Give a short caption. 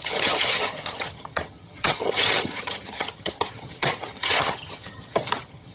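Machete chopping into the dry husk of a mature coconut, with many sharp strikes, mixed with rasping and crackling as the fibrous husk is pried and torn away by hand.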